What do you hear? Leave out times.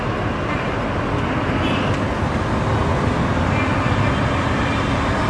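Street traffic heard from inside a moving car: a steady road rumble, with car horns sounding now and then.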